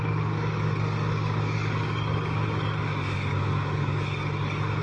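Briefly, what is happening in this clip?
Diesel engine and compressor of a truck-mounted borewell drilling rig running steadily under load, with a constant hiss.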